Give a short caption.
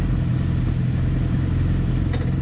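Motorcycle engine idling steadily close by.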